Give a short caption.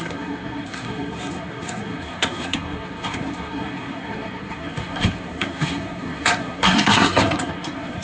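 Kitchenware being handled and set down.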